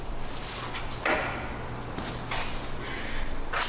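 Three short knocks, about one every second and a quarter, over a steady low hum.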